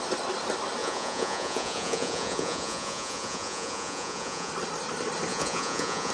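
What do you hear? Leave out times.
Bachmann large-scale (G-scale) Percy model train running fast around a track loop, pulling trucks and coaches.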